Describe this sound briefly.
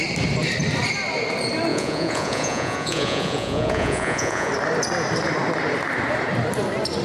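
Table tennis rally: the celluloid ball clicking off bats and table in quick, irregular strikes, with short high squeaks mixed in, over a murmur of voices in the hall.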